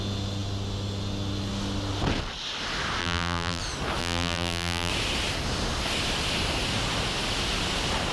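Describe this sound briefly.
Steady drone of the jump plane's engines and propellers heard from inside the cabin.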